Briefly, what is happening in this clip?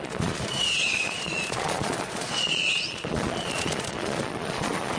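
New Year's fireworks going off all around: a dense, irregular run of bangs and crackles.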